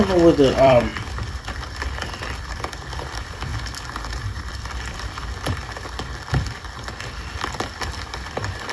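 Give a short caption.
Steady patter of rain on a street, played from a livestream, with short bursts of voices now and then.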